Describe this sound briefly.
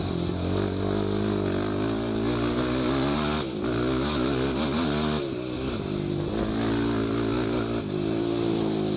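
Yamaha YFZ450 quad's single-cylinder four-stroke engine ridden hard on a dirt track, loud, its revs climbing and falling again and again as the rider accelerates, shifts and backs off.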